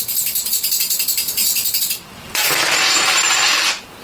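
A handful of old Korean brass coins (yeopjeon) rattled rapidly for a divination reading, a quick run of clicks. After a short pause about two seconds in, a louder, denser rattle of the coins starts suddenly and cuts off abruptly near the end.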